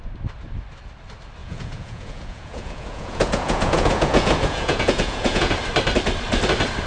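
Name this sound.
passenger train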